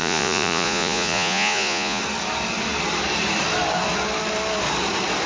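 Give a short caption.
Several two-stroke chainsaws running together in a steady drone, their engines revved up and down so the pitch swings in arcs.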